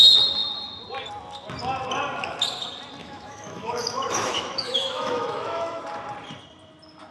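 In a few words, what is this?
referee whistle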